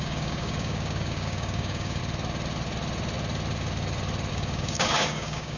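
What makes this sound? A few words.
engine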